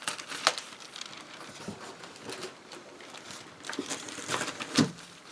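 Paper crinkling and rustling in short crackles as a thin glue-coated paper strip is handled and peeled from its protection paper, with a louder knock near the end.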